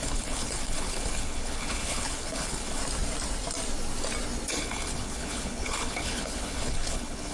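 Wire whisk stirring dry flour mix in a glass bowl: a scratchy swishing through the powder with a few sharper clinks of the wires on the glass near the middle, stopping about a second before the end.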